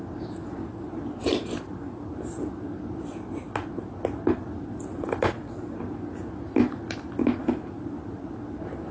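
Close-up eating sounds: about half a dozen sharp, wet mouth smacks and plastic spoon clicks as milk soup is taken from a plastic spoon, over a steady low hum.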